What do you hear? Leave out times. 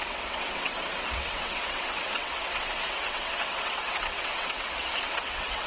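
Rain falling on a car windshield: a steady hiss with occasional louder single drop hits, and a low rumble that comes and goes underneath.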